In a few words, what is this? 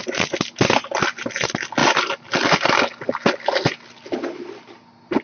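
plastic packaging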